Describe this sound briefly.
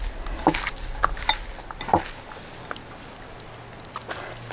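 Hands handling food at a table: a few sharp clicks and knocks.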